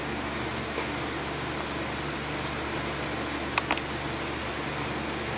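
Steady hiss and low hum of a running electric fan, with two faint clicks about three and a half seconds in.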